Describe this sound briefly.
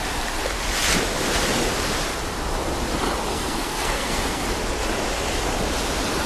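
Surf breaking on a beach in rough conditions, a steady wash of noise, with wind rumbling on the microphone.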